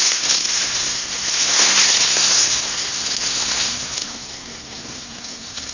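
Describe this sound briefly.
Potato plants being pulled up out of the mulched bed by hand: leafy stems and foliage rustling and swishing.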